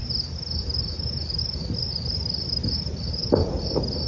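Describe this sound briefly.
Distant fireworks booming, a few dull thumps that arrive well after the flashes.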